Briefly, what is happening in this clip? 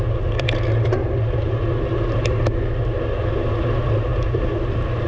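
Steady wind rumble buffeting the microphone of a handlebar-mounted camera on a moving road bike, with several sharp clicks scattered through.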